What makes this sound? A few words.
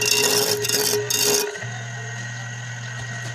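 rotary tool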